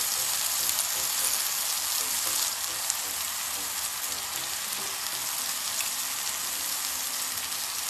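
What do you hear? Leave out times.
Chicken pieces frying in hot oil and sauce in a wok, a steady sizzle with the liquid bubbling around the meat.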